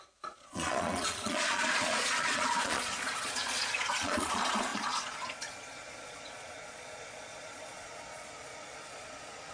30 seconds of a toilet flushing and filling it's tank
bathroom, flush, household, toilet